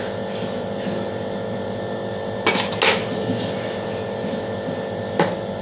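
Ghee jar set down on a stainless steel plate: a sharp clink about two and a half seconds in, with a lighter click just before it and another near the end, over a faint steady hum.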